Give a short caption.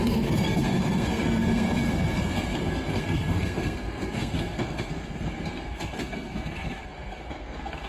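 Enterprise passenger train hauled by a Class 201 diesel locomotive pulling away, its coaches rolling past with a clickety-clack of wheels over the rail joints.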